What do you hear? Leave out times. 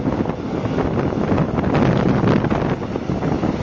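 Intermodal freight train of pocket wagons carrying lorry trailers passing close at speed: a steady loud rush of wheels on rail and wagon rumble, with wind from its slipstream buffeting the microphone.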